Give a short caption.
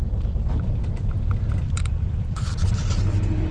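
Boat engine running steadily as the boat moves along the canal, a loud, even low drone.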